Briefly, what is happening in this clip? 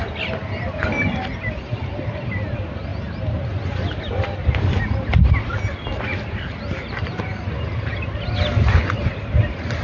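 Small birds chirping over faint outdoor background.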